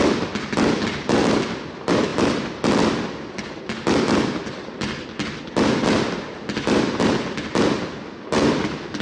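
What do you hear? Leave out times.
A 100-shot, 30 mm straight-up consumer fireworks cake firing in rapid succession.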